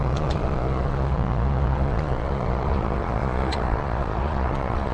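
Steady road traffic noise with a low engine hum that shifts slightly higher about three seconds in, mixed with flowing creek water. A few light clicks sound near the start and once more in the middle.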